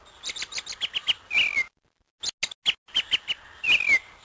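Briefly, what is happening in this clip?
A looped recording of birds chirping.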